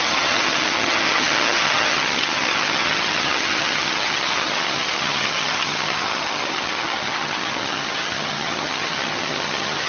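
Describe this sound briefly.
Steady hiss of rain falling, with slight swells in loudness.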